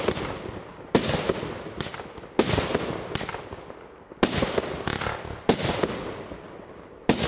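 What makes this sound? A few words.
firework cake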